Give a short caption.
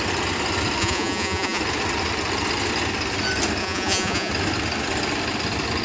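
Diesel farm tractor engines idling.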